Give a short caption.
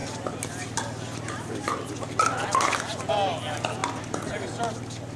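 Pickleball paddles striking a plastic ball: repeated short, sharp pops through rallies, irregular in spacing, over a background of indistinct voices.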